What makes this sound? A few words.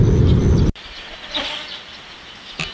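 wind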